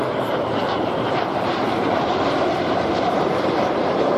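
Formation of BAE Hawk T1 jet trainers passing overhead: a steady jet-engine rumble that grows slightly louder.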